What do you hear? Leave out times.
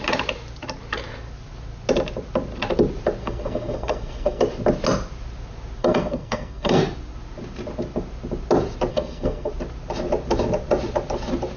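Small screwdriver turning the screws of a light-switch cover plate: scraping of the driver in the screw heads, with scattered sharp clicks and knocks as the plate and tool are handled against the wall.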